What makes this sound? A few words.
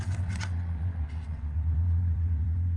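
hum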